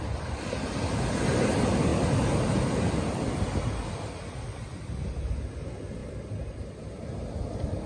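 Surf breaking and washing up a sandy beach. The rush of water swells to its loudest about one to three seconds in, then eases as the wave runs back. Wind buffets the microphone.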